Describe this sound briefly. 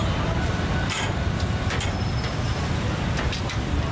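Steady low rumble of street traffic.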